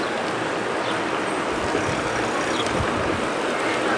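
Steady rushing wind and road noise from moving along a paved road, with wind buffeting the microphone in low, uneven pulses.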